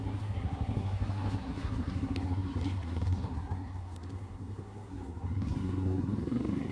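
A motor vehicle's engine running with a low pulsing hum, getting louder for a couple of seconds near the end.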